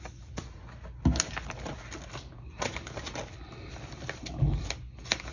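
Handmade paper cards being handled and set down on a wooden tabletop: scattered light taps and paper rustling, with a soft thump about a second in and another near the end.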